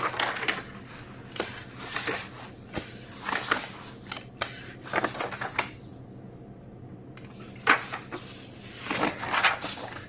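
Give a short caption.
Crinkling and rustling in irregular bursts, as of material being handled.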